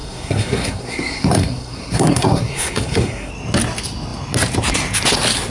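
Footsteps on a wooden deck and its steps: irregular thuds and knocks, about one every half second to a second.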